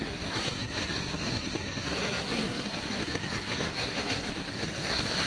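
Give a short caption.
Wind rushing over the microphone of a moving motor scooter, mixed with the scooter's engine and road noise.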